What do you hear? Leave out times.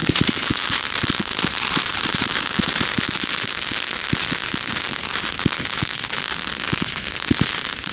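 Nico Light Tunnel firework cake, a battery of Roman candles fired one after another. Low thumps of the candles launching stars sound amid dense crackling from gold crackling stars and a crackling fountain.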